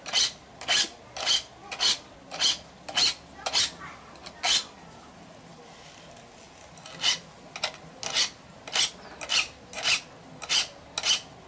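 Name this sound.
file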